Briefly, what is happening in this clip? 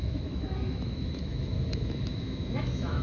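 Caltrain passenger car in motion, heard from inside: a steady low rumble of the train running on the rails, with a thin steady high tone and a few faint clicks.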